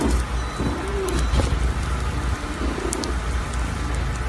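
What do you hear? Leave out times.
Sleeping kitten snoring softly.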